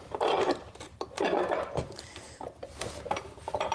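Steel pipe clamps clinking and scraping against one another and the bench as they are shifted into position under a board, in three short bouts of clatter.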